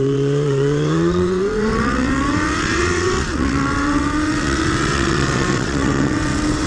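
Suzuki Bandit inline-four motorcycle engine accelerating on the road: its note climbs, drops sharply at an upshift about three seconds in, dips briefly again about five and a half seconds in, then holds a steady pitch.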